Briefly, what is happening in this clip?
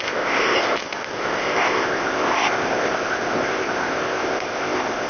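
Steady outdoor background rushing.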